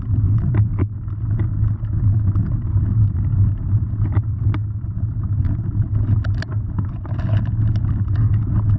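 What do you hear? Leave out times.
Mountain bike ridden over a rough dirt trail: a steady low rumble of wind and ground noise on a camera mounted on the bike, with scattered rattles and clicks as the bike jolts over bumps.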